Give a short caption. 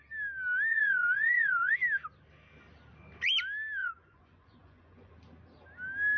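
Cockatiel whistling: a string of short whistle notes that sweep sharply up and fall back.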